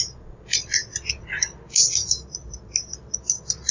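Keystrokes on a computer keyboard: quick, irregular clicks in short runs as a terminal command is typed.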